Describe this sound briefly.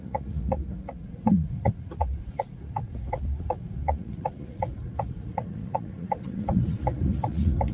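Car driving heard from inside the cabin.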